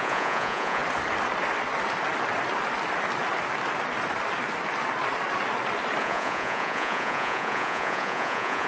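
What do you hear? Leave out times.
Audience applauding steadily throughout a live circus trapeze performance.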